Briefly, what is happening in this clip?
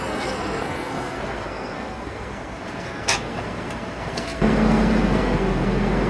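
Street traffic passing by. Vehicles go past over a steady background hum.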